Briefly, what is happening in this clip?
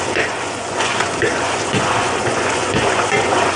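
Sauce boiling over high heat in a stainless steel saucepan while a spoon stirs it to dissolve flour, a steady bubbling hiss with frequent sharp clicks of the spoon against the pan.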